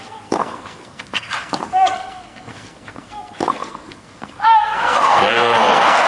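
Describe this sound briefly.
Tennis rally on a clay court.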